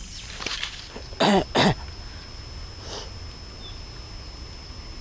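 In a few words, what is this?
cough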